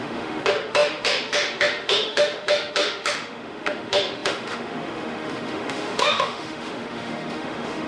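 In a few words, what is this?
hammer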